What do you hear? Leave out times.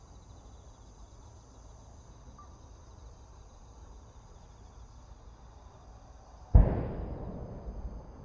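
Insects chirring steadily in the background.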